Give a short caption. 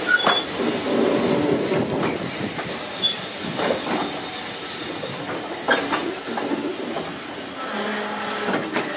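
Train carriage wheels running on the rails and slowing into a station, heard from the carriage window: a steady rumble with clicks over the rail joints and short wheel squeals.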